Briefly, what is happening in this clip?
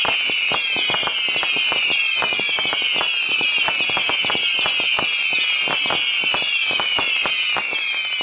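A 750-shot Saturn missile battery firing rapidly and without pause: many overlapping shrill whistles, each falling in pitch, over dense pops and cracks.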